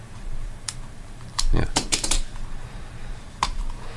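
Trading cards and hard plastic card holders being handled on a table: a few sharp plastic clicks and taps, with a cluster of them and a dull knock about two seconds in.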